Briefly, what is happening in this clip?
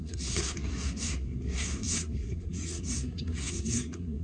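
A stack of cardboard baseball cards being flipped through one at a time, each card sliding against the next.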